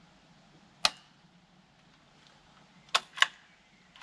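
Sako Quad .22 LR bolt-action rifle failing to fire: a single sharp click of the firing pin falling without a shot about half a second in, then a quick run of metallic clicks as the bolt is worked open and closed. It is a misfire or a round that did not feed properly; the shooter isn't sure which.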